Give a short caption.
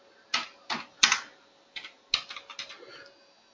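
Computer keyboard typing: irregular keystrokes in short clusters with pauses between them, faint, over a faint steady hum.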